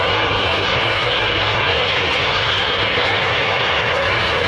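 A Boeing 777-240ER's two jet engines running at taxi power as the airliner rolls toward the listener. It makes a steady, unbroken rushing noise with no change in level.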